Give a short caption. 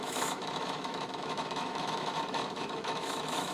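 Drill press starting up and running a brass wire wheel, with the metal crank of an old brace-and-bit drill held against it: a steady motor whir under a gritty, shifting hiss of wire scrubbing a tough, gummy coating off the metal.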